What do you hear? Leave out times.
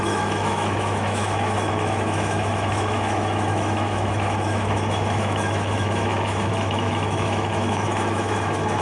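Electric meat grinder running steadily, its motor giving a constant hum with a whirring, grinding noise over it.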